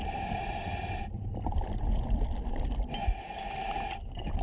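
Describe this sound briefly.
Scuba diver breathing through a full-face mask's demand regulator.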